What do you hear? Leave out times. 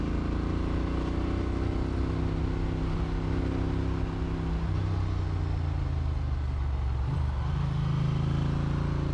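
A Ducati Monster's V-twin engine, heard from the rider's seat while under way.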